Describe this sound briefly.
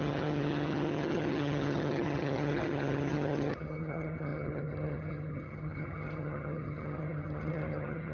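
Radial piston engines of a B-17 Flying Fortress and two Douglas C-47 Dakotas droning past in formation, growing louder as they pass overhead.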